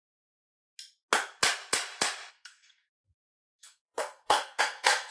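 Sharp knocks on an airsoft rifle, in two runs of about five or six at roughly three a second, made while working to get its front handguard off to reach the retaining pin.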